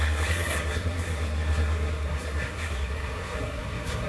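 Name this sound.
freight train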